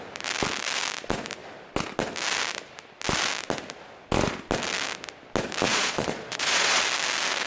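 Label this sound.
fireworks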